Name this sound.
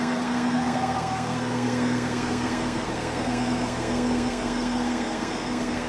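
diesel train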